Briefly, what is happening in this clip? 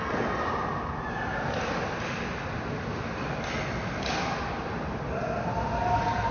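Ice hockey game play in a rink: a steady hiss of skates on the ice, broken by a few sharp knocks of sticks and puck.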